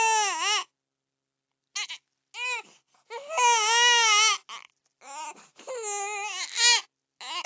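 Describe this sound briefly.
A baby crying hard.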